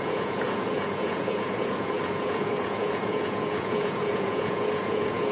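Electric fan running steadily: an even rushing hiss with a faint, steady hum underneath.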